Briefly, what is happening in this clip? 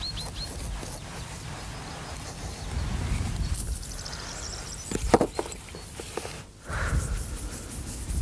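Outdoor ambience: wind rumbling on the microphone.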